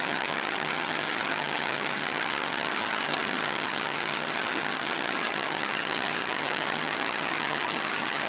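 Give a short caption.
Water pouring and splashing off a large wooden waterwheel.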